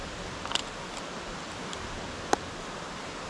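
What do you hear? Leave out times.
Steady, even rushing hiss of outdoor noise, broken by a few light clicks.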